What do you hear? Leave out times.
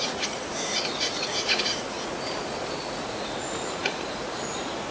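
Western capercaillie cock displaying, faint.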